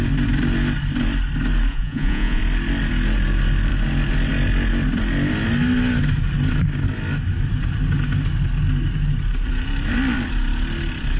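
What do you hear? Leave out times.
Vehicle engine running with its revs rising and falling, with occasional knocks and rattles.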